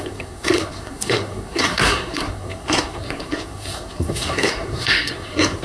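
Close-up chewing of crisp cucumber slices: a regular series of faint crunches, about one every two-thirds of a second, the loudest about two seconds in.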